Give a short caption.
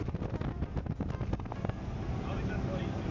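Motorboat running at speed: wind buffeting the microphone over the steady noise of the outboard motor and rushing water.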